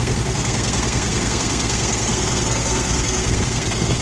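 Wooden river boat's engine running steadily while under way, a rapid, even low chugging with a steady hiss over it.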